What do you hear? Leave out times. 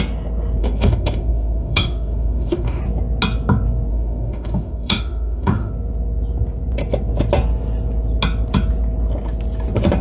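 Breaker bar and socket clinking against the wheel's lug nuts as they are broken loose one by one.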